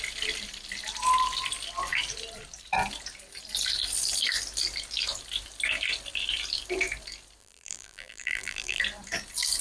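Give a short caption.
Breadcrumb-coated chicken pieces shallow-frying in a pan of oil.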